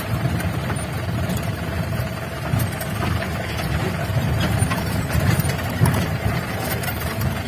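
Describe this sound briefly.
Mahindra jeep's engine running steadily as the jeep drives over a rough dirt track, heard from inside the vehicle, with a few short knocks and rattles from the bumps.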